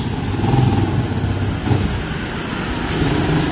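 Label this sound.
motor vehicle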